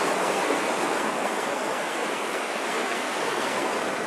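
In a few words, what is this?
water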